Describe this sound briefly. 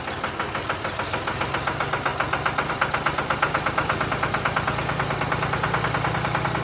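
Diesel tractor engine running with a steady knocking beat.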